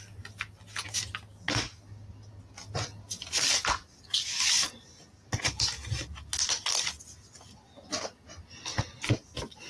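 Irregular rustling, peeling and crinkling of clear stamps and their plastic packaging, with sharp clicks and taps as an acrylic stamp block is handled on a craft desk.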